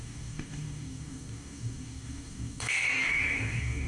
rainwater tank, Lokovec, Slovenia - drops of molted frost
quiet lands ... where silence is literary audible
Čepovan, Slovenia, 1 January 2016